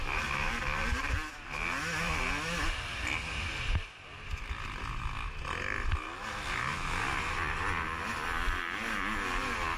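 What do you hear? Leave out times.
Yamaha YZ250 two-stroke motocross bike racing hard, its engine revving up and dropping off again and again through shifts and turns, with heavy wind rush on the microphone and occasional knocks from bumps.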